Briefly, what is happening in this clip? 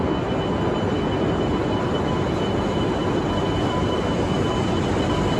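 E2 series 1000 Shinkansen pulling out of an underground station: a steady rumble of wheels on rail under several steady whining tones from its Mitsubishi IGBT VVVF inverter and traction motors.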